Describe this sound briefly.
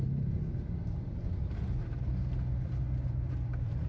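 Steady low rumble of a motor vehicle's engine and road noise while riding along a street among motorcycles.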